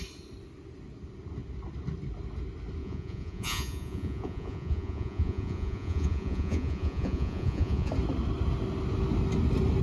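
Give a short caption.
Electric multiple-unit passenger train running past at close range.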